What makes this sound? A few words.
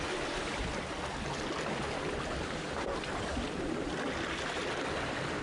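ocean waves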